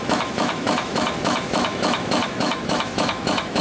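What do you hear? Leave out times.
Pneumatic cutter head of a dual belt tractor feed system shearing thin metal strip into blanks.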